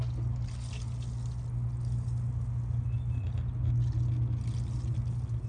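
Water well pump system running: a steady low hum with water rushing through the piping. The pump motor is drawing almost 20 amps, which the owner takes as a sign that the pump is bad.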